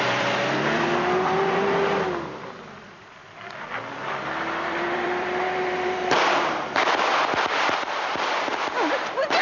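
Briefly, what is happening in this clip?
A run of knocks and thuds as people pile into a van.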